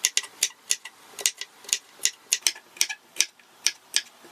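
A kitchen knife slicing peeled garlic cloves on a wooden cutting board: sharp taps of the blade hitting the board, about three a second and unevenly spaced.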